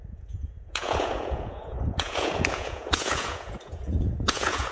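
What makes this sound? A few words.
shotgun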